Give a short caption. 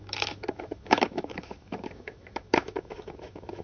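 Plastic food-chopper housing being handled and closed up, with screws driven in by a screwdriver: irregular clicks, taps and short scrapes of metal on plastic.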